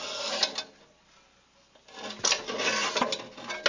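A metal gas-grill burner tube scraping and clattering against the inside of the grill's firebox as it is worked into place by hand. There is a lull of about a second, then more scraping with sharp knocks.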